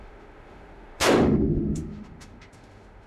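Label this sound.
rifle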